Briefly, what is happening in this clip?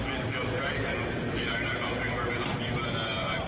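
Honda-powered IndyCar approaching down the front straight at qualifying speed.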